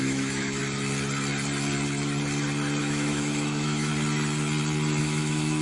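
Motorboat engine running steadily under load, its pitch creeping slightly upward as it tows a parasail.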